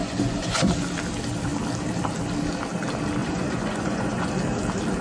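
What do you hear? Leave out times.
Broth simmering faintly in a small stainless saucepan on an electric hot plate, with a block of instant noodles just added.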